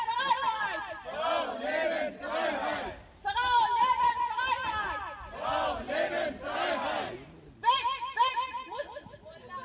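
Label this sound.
crowd chanting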